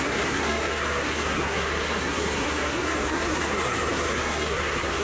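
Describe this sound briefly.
Ocean surf on a rocky shore: a steady rush of breaking waves. A steady low hum runs underneath.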